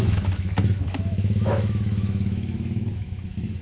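A motorcycle engine running steadily at idle, a low even throb that fades over the last second, with a couple of light knocks about a second in.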